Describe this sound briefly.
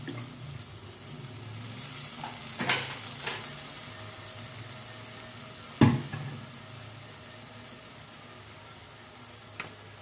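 Noodles sizzling in a frying pan while a metal spatula and spoon stir and toss them, with repeated clicks and scrapes of the utensils against the pan.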